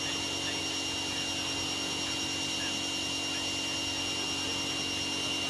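Mini CNC router spindle running steadily while its cutter mills a key-shaped pocket in metal. It makes a constant high whine with a lower hum under it, over an even cutting noise.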